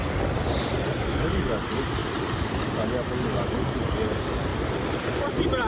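A fast, shallow river rushing over stones: a loud, steady noise of flowing water.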